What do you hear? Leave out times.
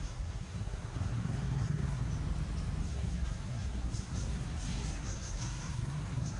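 Outdoor ambience.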